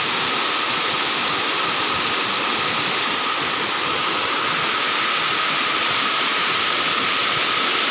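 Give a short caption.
Small waterfall cascading over rock ledges: a steady rushing and splashing of water, close and unbroken.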